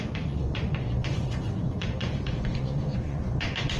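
Chalk tapping and scratching on a blackboard as formulas are written: an irregular series of short, sharp taps, with a quick run of them near the end.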